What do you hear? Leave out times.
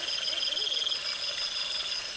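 Night animal calls.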